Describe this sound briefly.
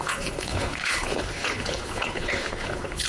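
Close-miked chewing of sauce-coated boneless fried chicken: a dense, irregular run of small clicks and crackles.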